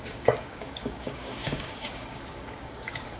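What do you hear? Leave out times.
A person chewing a mouthful of cheese fries: soft, wet mouth sounds.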